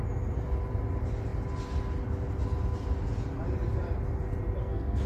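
Steady outdoor background noise: a low rumble with a constant mechanical hum of a few steady tones, and no clear event standing out.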